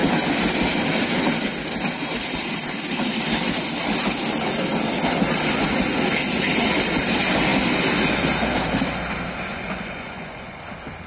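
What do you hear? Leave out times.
Diesel-hauled passenger train passing close by: the locomotive and its coaches rumble over the rails with wheel clatter.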